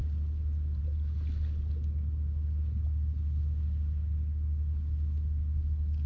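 A steady, unbroken low rumble with nothing else distinct above it.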